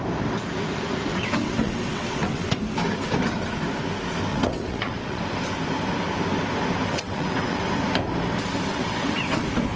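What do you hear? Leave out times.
Posimatic EV5000 twin-head filling machine running: a steady mechanical noise with a faint steady tone, broken by frequent irregular sharp clicks and knocks as the nozzles work and the containers move along the conveyor.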